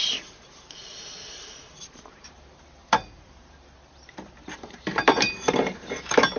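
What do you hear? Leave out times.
Small metal parts and tools clinking, clicking and scraping as a part is fitted into a model steam boat's brass engine compartment.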